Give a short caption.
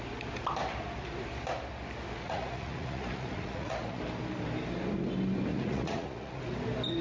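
Wooden chess pieces set down on the board and chess clock buttons pressed during fast blitz play.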